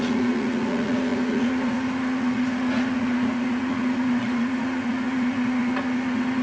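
A steady low hum over faint hiss, with a few faint ticks.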